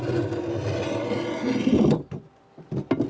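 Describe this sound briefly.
Steel steering tube of a homemade boat being turned by its handle in its newly fitted ball bearings: a knock.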